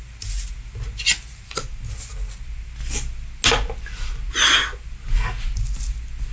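Light handling noises at a desk: scattered taps and clicks and a brief rustle about four and a half seconds in, over a low steady hum.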